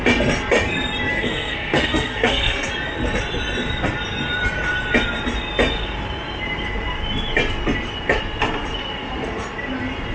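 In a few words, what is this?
train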